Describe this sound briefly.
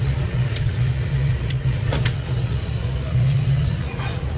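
A steady low mechanical hum with occasional sharp clicks and light clatter.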